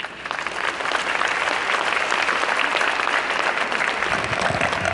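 Audience applauding, starting just after the opening and dying down near the end.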